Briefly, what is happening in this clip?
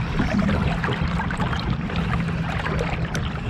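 Steady rushing of river water around a fishing kayak.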